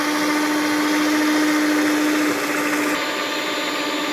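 Electric stand mixer running, its beaters working through cake batter: a steady motor hum. A little past halfway the hum drops slightly and begins to waver.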